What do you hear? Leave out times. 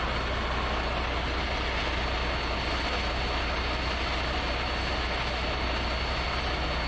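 Semi truck's diesel engine idling close by: a steady, low, unbroken running sound.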